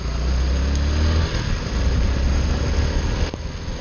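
Motorcycle engine pulling away out of a corner, its pitch rising over the first second and a half as it accelerates. Heavy low wind rumble on the microphone and the hiss of rain and wet road run under it.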